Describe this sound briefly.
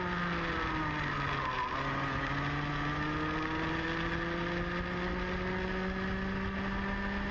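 Rotax Mini Max kart's 125 cc single-cylinder two-stroke engine at high revs, heard from onboard on a racing lap.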